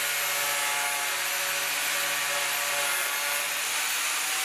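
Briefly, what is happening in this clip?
A handheld power tool runs continuously under load.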